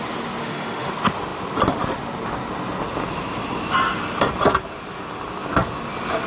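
Steady workshop noise with a faint low hum, broken by about six short, sharp knocks and clatters. The loudest knocks come a little past halfway and right at the end.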